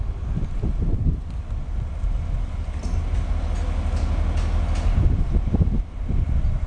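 Wind buffeting the microphone in gusts over a steady low rumble.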